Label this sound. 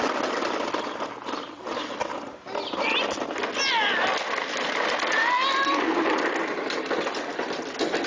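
toy truck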